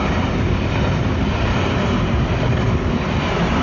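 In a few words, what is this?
freight train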